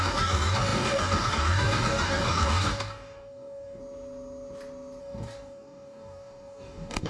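Starter cranking the LS LM4 5.3-litre V8 with a rhythmic, even churn, and the engine does not catch: a no-start. The cranking stops suddenly about three seconds in, leaving a faint steady tone and a couple of short knocks near the end.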